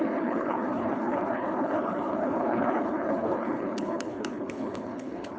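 Jet noise of a BAC Strikemaster's single Rolls-Royce Viper turbojet in a display pass, a steady rushing roar that slowly fades. About two-thirds of the way in, a quick run of sharp clicks, about four a second, sounds over it.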